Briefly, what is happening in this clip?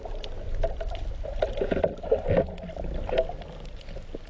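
Muffled underwater noise of a freediver swimming, heard through a waterproof camera housing.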